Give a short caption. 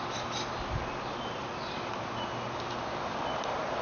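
Outdoor ambience: a steady background hiss with short, high bird chirps now and then, a faint low hum and a few sharp clicks.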